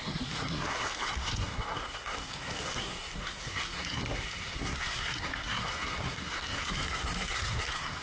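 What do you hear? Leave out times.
Mountain bike descending a dirt downhill trail: continuous tyre noise on loose dirt and gravel with the bike rattling, broken several times by heavy thumps as it hits bumps.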